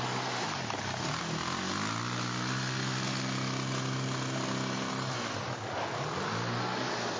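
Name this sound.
ATV engine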